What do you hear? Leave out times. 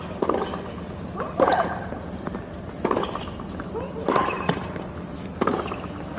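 Tennis rally on a hard court.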